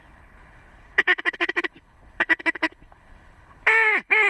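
A duck call blown at close range. It starts with two quick runs of short chattering notes, then gives three loud, drawn-out quacks that each fall in pitch.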